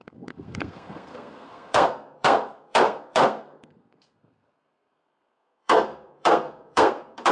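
Pistol fired in two quick strings of four shots, about half a second between shots, with a rustle of movement before the first string.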